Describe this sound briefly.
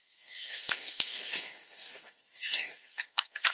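Rustling and crackling of eucalyptus leaves and stems handled by hand, in repeated swells with many small sharp clicks and snaps.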